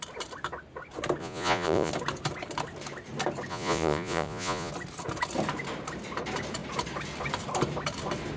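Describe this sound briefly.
Quail beaks pecking at black soldier fly larvae in a hard plastic feeder: an irregular, rapid patter of sharp taps and clicks.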